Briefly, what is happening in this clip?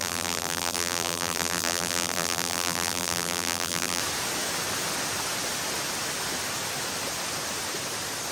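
A rain-swollen mountain stream rushing steadily.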